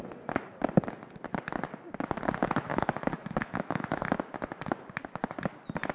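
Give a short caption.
A massed barrage of bottle rockets and fireworks going off together: a dense, continuous crackle of pops and bangs, with many short, high, falling whistles mixed in.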